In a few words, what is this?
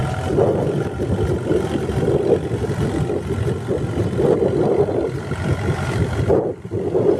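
tractor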